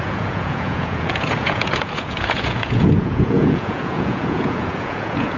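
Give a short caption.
Wind on the microphone over a steady outdoor hum.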